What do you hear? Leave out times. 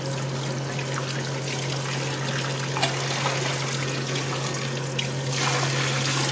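Electric water pump motor running with a steady hum while water runs from a tap into a washbasin.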